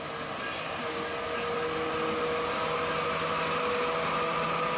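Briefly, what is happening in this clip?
GO Transit MP40PH-3 diesel locomotives passing close by, engines running and wheels rolling on the rails, with a steady hum.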